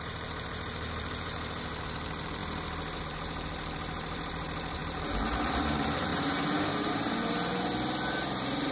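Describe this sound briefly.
2006 Cummins ISB 5.9-litre inline-six turbodiesel running at idle.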